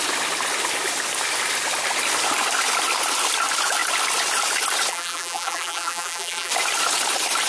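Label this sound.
spring water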